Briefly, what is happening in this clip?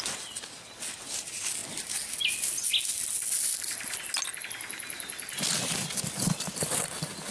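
Gloved hands scraping and rummaging through loose, crumbly soil and roots, a dense run of rustles and scratches.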